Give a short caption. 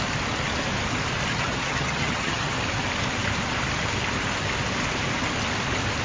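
Shallow stream water rushing steadily over its bed, with a few faint clicks now and then.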